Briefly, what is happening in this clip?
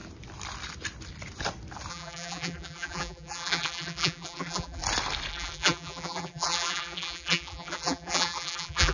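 Slime squished and kneaded by hand.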